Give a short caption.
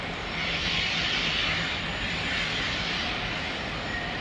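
Freightliner Class 66 diesel locomotive's two-stroke V12 engine running hard under power as it hauls a freight train past, a loud steady sound with a hiss that swells and fades several times.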